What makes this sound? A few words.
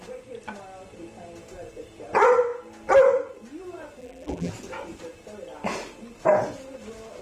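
dog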